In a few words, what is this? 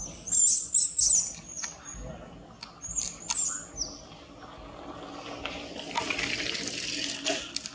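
monkey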